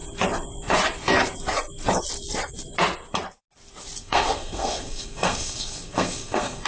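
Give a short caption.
Spatula scraping and tapping against a nonstick frying pan as rava is stirred into water on low flame and thickens, in faint irregular clicks and scrapes.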